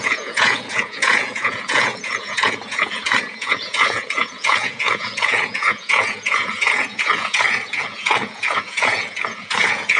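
Milk squirting from a Holstein Friesian cow's teats into a steel bucket of foamy milk during hand-milking, a steady rhythm of squirts, about two or three a second.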